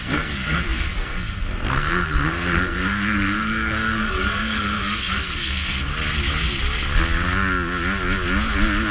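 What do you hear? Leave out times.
450cc motocross bike engine racing on the track, its pitch climbing under throttle and dropping back again and again through shifts and corners, with steady wind rumble on the microphone.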